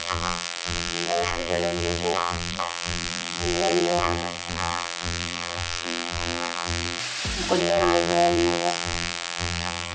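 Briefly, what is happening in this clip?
Marinated sardines shallow-frying in coconut oil in a non-stick pan, sizzling steadily, while a metal spoon stirs and turns them, scraping against the pan now and then.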